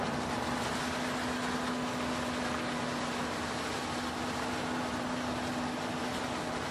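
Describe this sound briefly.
Fendt 724 Vario tractor running steadily under load, pulling an Edenhall 754 four-row trailed sugar beet harvester with its lifting and cleaning machinery working, and a steady hum.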